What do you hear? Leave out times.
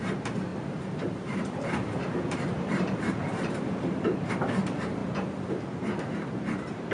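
A small hand tool scraping and shaving wood in quick, irregular strokes as a carving is shaped.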